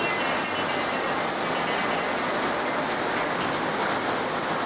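Fast mountain river rushing in a steady, even roar of whitewater.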